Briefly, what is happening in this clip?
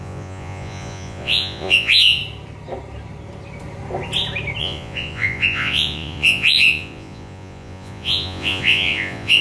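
Caged bulbuls (merbah lekir) calling.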